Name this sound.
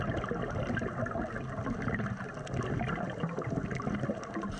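scuba bubbles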